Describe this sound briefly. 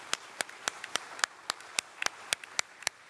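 Audience applauding.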